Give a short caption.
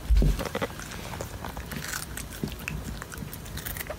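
Schnauzer dog chewing and crunching a raw red radish: a string of faint, irregular crunches and bites.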